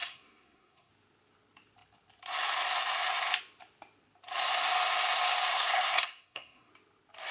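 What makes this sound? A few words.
movie camera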